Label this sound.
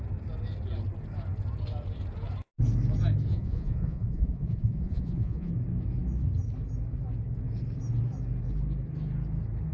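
rumble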